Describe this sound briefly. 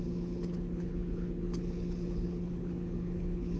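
Steady low electrical hum with two constant tones.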